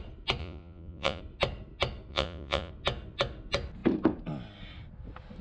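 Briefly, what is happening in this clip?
Repeated hammer blows.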